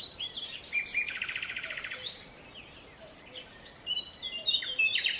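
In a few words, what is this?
bird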